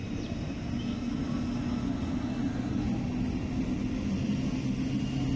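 MEMU electric multiple unit passing close by as it pulls away: traction motors humming with a pitch that edges slowly upward over the rumble of wheels on the rails. It grows louder as the coaches go by.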